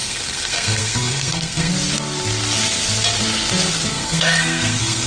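Bacon and meat frying, sizzling steadily in a lot of rendered fat, with a few sharp clicks. A simple tune of held notes plays quietly underneath.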